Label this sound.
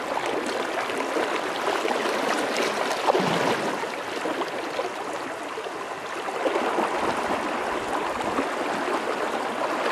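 river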